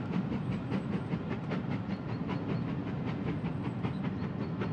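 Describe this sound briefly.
Steam-hauled train of passenger coaches passing and running away, with a fast, steady rhythmic clatter that slowly fades.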